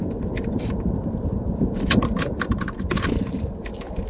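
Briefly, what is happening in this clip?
A Eurasian tree sparrow pecking at seeds and bread on a wooden feeder.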